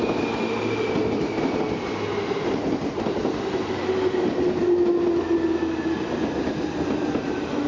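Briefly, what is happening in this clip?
Seibu New 2000 series eight-car electric train (two four-car sets) running past at close range, with steady running noise from the wheels on the rails and a thin whine that falls slowly in pitch as the local service slows into the station.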